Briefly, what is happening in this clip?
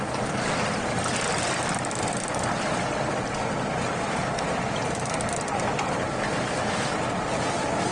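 Steady wind and sea noise aboard a fishing boat at sea, with wind brushing the microphone and a faint low hum underneath.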